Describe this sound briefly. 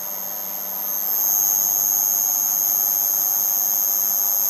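800-watt prototype sine-wave inverter running: a steady high-pitched electrical whine over a low hum.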